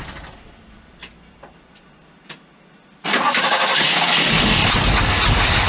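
The starter cranking the 1974 Ford F-350's 390 V8, which has not run in years and will not keep running. The noise dies away over the first second and there is a short pause with a few faint clicks. About three seconds in, the cranking starts again suddenly, and a deeper rumble joins in a second or so later.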